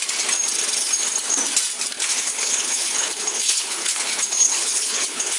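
Automatic metalworking machine running, with continuous dense metallic clinking and rattling of small ring-shaped steel parts being fed and worked. A faint high whine comes and goes over the clatter.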